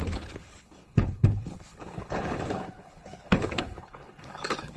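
Cans, a bottle and a cordless impact driver set down one after another on a plastic folding table: several hollow thunks, the two loudest close together about a second in.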